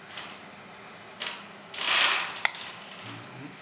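Small hinged plastic compartment cover on an RC excavator model being pushed shut: a brief rustling scrape about two seconds in, ending in one sharp click as it snaps closed.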